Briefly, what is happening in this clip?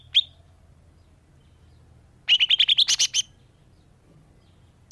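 Leafbird (cucak ijo) lure call.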